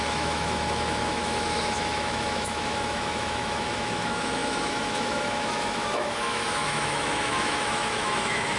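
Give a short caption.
Metal lathe running steadily: a continuous mechanical noise with a constant thin whine over it.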